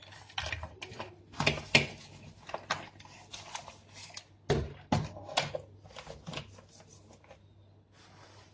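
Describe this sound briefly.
A cloth rubbing and wiping the plastic housing of a Dyson vacuum cleaner floor head, with irregular clicks and knocks as the head is handled, turned over and set down on a stone worktop.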